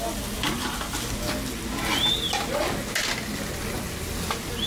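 Skewered whole chickens sizzling over a charcoal grill, with a few sharp clicks or pops and two short high chirps about two and a half seconds apart.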